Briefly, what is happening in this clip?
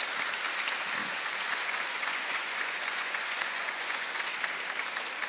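Audience applauding.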